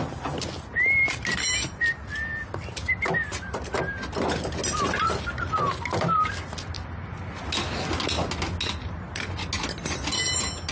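Someone whistling a short wandering tune that stops about halfway through. Metal hand tools clink and knock on a workbench throughout, with a busier run of clinks near the end.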